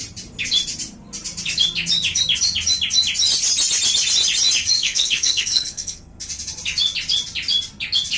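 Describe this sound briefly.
Caged small birds chirping: Eurasian tree sparrows with a bar-winged prinia and a lovebird.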